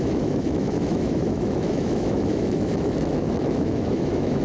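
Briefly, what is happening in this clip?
Steady rush of wind on the microphone over a motorcycle running at road speed.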